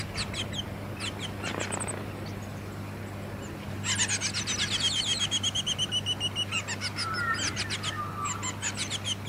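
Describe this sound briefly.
Black-backed fairy-wren singing.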